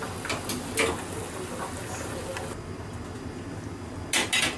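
Broth simmering with pieces of atsuage (thick fried tofu) in a pot, a steady bubbling hiss with a few small pops. It cuts off abruptly a little past halfway, and near the end come three sharp clicks in quick succession.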